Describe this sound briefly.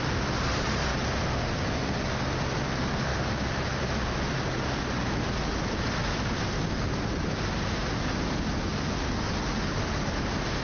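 Single-engine light aircraft's piston engine and propeller running steadily in flight, with a low hum under heavy rushing airflow over a camera mounted beneath the wing.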